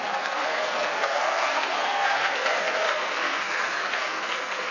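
Large audience in a hall applauding, a dense steady clapping that holds and starts to die away near the end.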